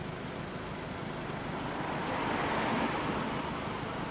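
Road traffic: a car driving past, its tyre and engine noise swelling to a peak about three seconds in and then fading.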